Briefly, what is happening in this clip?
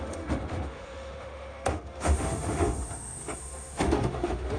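Autocar garbage truck's engine running steadily while its carry can's hydraulic cart tipper works, with knocks and rattles of a plastic cart.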